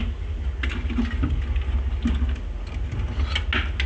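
Light clicks and taps of a hand handling a plastic electrical switchboard, with one sharper, louder click about three and a half seconds in, over a steady low hum.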